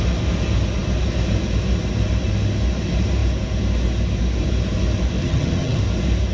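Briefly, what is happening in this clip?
Jet aircraft engines running in flight, a steady dense rumble.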